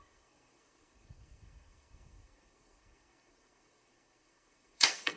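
A compound bow shot: a sharp snap of string and limbs on release about four and a half seconds in, then a second, weaker hit a quarter second later as the arrow strikes the target.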